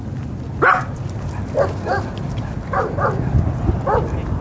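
Dog barking: one loud bark about half a second in, followed by several shorter yips.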